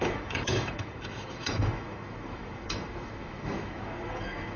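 A handful of sharp, irregular clicks and taps of small hard objects being handled, bunched in the first three seconds, the loudest a little under a second in. Quieter afterwards.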